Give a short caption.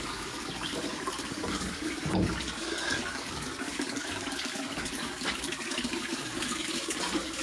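Water running steadily.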